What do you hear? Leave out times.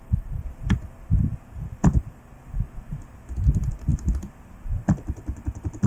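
Typing on a computer keyboard: irregular keystrokes.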